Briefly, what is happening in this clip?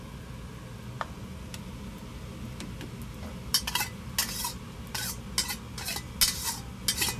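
Metal spatula clanging and scraping against a wok while nasi goreng (fried rice) is stir-fried, over a steady low rumble.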